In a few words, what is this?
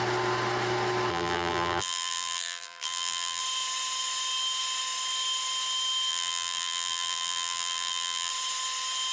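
metal lathe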